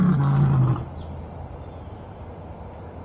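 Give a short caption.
A lion roaring.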